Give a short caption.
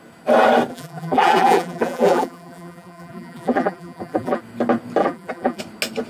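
Knife sawing through a rolled sponge cake on a serving plate.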